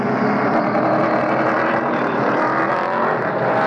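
NASCAR race trucks' V8 engines running past on the oval, a steady loud engine din with a passing truck's engine note falling in pitch near the end.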